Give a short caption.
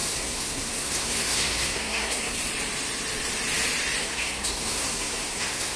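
Bottling-line machinery of a packaged drinking water plant running.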